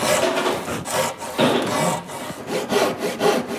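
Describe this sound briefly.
Handsaw cutting Swiss stone pine by hand for dovetail joints, in quick, uneven back-and-forth strokes of the blade through the wood.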